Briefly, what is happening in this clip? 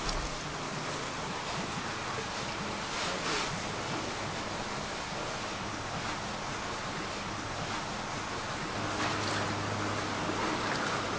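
Steady rush of running water.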